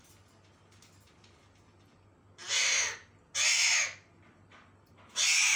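Alexandrine parakeets giving three loud, harsh screeching calls, the first two close together about two and a half seconds in and a third just before the end.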